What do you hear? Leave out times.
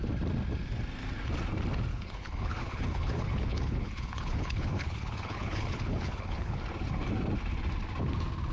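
Dual-sport motorcycle engine running at low speed on a stony gravel track, with a continuous rumble of wind on the microphone and frequent knocks and rattles from stones under the tyres and the bike's bodywork.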